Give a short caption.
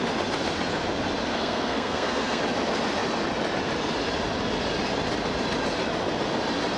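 Covered hopper cars of a long freight train rolling past close by: a loud, steady rumble of steel wheels on rail with a running clickety-clack over the rail joints.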